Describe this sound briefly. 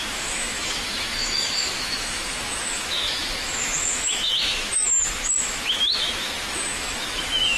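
Small birds chirping and twittering: many short, high calls and quick trills overlapping one another.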